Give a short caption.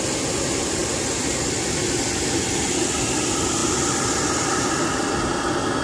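Fish-pond aeration machinery running: a steady rushing noise of churned water and motors.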